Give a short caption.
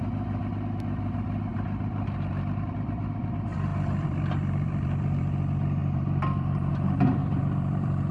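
John Deere 350 crawler loader backhoe's engine running.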